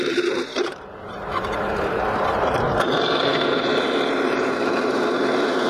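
Benchtop drill press running, its twist bit cutting through a thick steel plate to make plug-weld holes. The sound dips briefly about a second in and drops away near the end.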